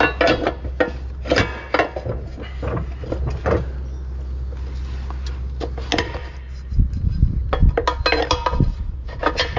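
Irregular metal clicks, clinks and scraping as a disc-mower blade is levered free with a blade-change lever, turned over and refitted, with a few ringing metal taps about two thirds of the way through.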